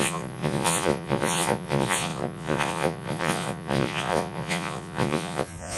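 Spatula folding melted chocolate into meringue in a stainless steel bowl: a quick, irregular run of scrapes and clicks against the steel with soft squelches, stopping about a second before the end.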